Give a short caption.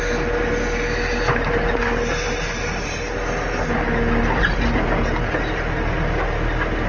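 JCB 3CX backhoe loader's diesel engine running steadily while its hydraulics work the backhoe digging, heard from inside the cab.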